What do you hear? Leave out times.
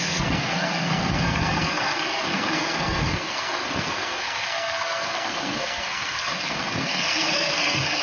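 JCB 3DX backhoe loader's diesel engine running steadily as the machine drives slowly with a loaded front bucket.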